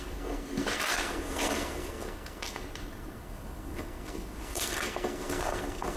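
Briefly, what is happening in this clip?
Footsteps on the grit-strewn concrete floor of a brick-vaulted tunnel.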